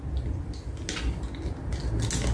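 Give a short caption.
Irregular small clicks and taps of metal Allen key bolts being placed and fitted by hand into the plastic bracket of a vacuum suction pad, with low handling rumble between them.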